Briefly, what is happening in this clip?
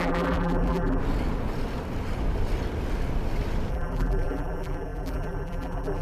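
A car passing close by.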